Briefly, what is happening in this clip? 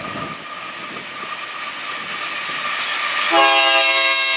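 Union Pacific freight train's locomotive air horn sounding a chord of several notes.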